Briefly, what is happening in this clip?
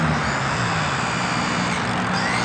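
Electric motor and propeller of an RC Super Cub model airplane flying overhead.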